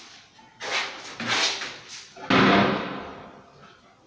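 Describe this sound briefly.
Wooden kitchen cabinet doors of HDF board being swung and knocked shut, five sharp knocks with a short ring.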